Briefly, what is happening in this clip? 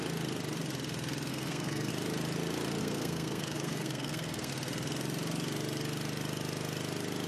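Small Honda engine running on wood gas from a gasifier: several short cranking attempts.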